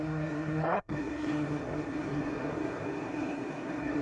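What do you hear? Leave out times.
Steady electrical machine hum throughout.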